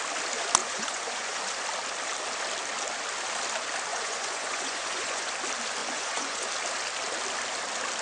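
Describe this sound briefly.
River water rushing steadily over a shallow cobble riffle.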